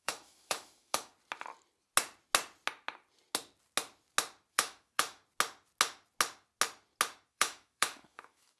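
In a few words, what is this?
hammer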